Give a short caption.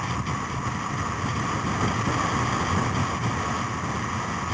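Motorcycle engine running at a steady road speed, mixed with wind rushing over the microphone.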